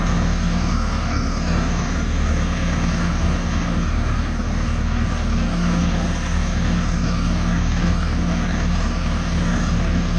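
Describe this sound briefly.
Diesel locomotive engine idling: a steady low rumble.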